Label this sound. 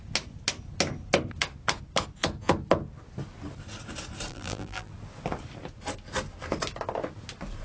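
hammer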